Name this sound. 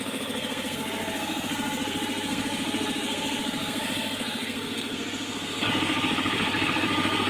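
air compressor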